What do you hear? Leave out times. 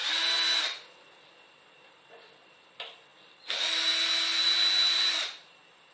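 Electric drill-driver running in three short bursts with a steady whine, taking apart a power amplifier's case. A few light clicks and knocks follow.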